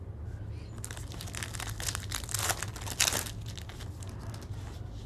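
Foil wrapper of a trading-card pack crinkling and tearing as it is opened by hand, in a run of rustles and rips from about half a second in until nearly three and a half seconds in.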